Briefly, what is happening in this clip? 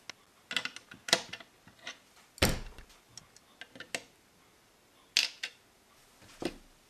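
Small plastic LEGO pieces handled with metal tweezers and pressed together by hand on a tabletop: irregular clicks, taps and knocks.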